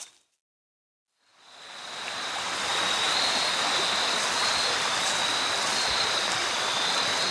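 A second or so of dead silence at an edit, then the steady rush of a flowing creek fades in and holds, with a faint high insect trill running over it.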